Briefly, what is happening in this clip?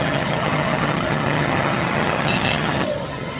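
Busy road traffic of trucks and buses running, a steady dense noise.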